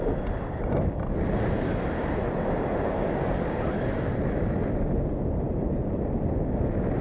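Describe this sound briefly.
Wind rushing over an action camera's microphone during a tandem paraglider flight.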